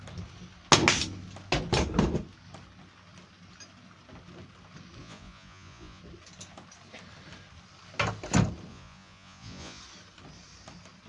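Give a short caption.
Staple gun firing staples through a plywood top into wooden ribs: about ten sharp shots in irregular clusters, with quiet gaps between.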